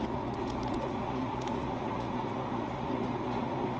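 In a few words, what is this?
motor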